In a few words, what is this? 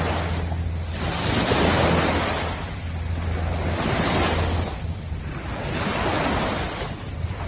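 ocean waves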